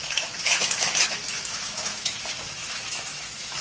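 Two eggs frying in a nonstick pan, sizzling with a steady crackle and a few louder crackles in the first second or so.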